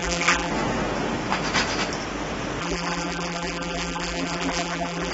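Pencil drawing on paper: faint, quick scratching strokes in several short runs.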